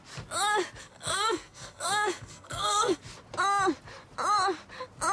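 A woman laughing hard in a steady run of short, high-pitched, wheezy bursts, about two a second, each rising and falling in pitch.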